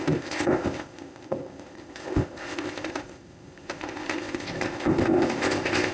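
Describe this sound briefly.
Thin clear plastic cupcake container crackling and clicking irregularly under a cat's paws as it steps and shifts its weight on it, with a few sharper clacks.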